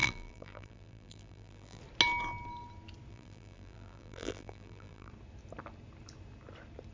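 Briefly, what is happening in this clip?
Noodles being eaten with chopsticks and a soup spoon: soft chewing throughout, and a handful of sharp clinks of the spoon against a porcelain bowl. The loudest clinks ring on briefly.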